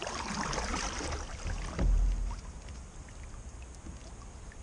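Kayak paddle stroke splashing and dripping in the water, then a dull low thump about two seconds in as the paddle is set back down against the kayak.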